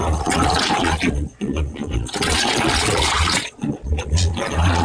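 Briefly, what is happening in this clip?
Electrolux LDD16 16 kg top-load washer agitating: water and clothes slosh in a steady back-and-forth rhythm.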